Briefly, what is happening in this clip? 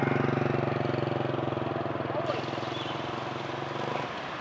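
Motor vehicle engines on a road: a motorcycle passing.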